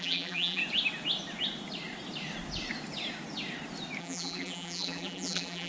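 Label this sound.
bird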